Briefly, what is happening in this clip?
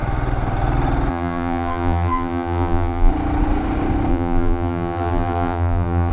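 Royal Enfield Himalayan 411's single-cylinder engine running on the ride, over a steady low rumble. Its pitch rises in three long pulls as the bike accelerates, dropping back between them.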